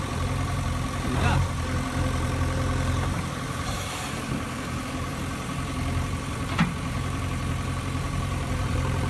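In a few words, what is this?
engine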